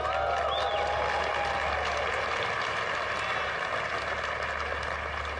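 Audience applauding and cheering, with a few whoops near the start; the applause swells about a second in and then slowly dies away.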